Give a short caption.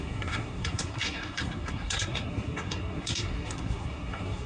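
Light metallic clicks and taps from a breather bolt being handled and fitted by hand at the cylinder head.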